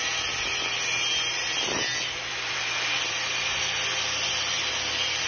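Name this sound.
angle grinder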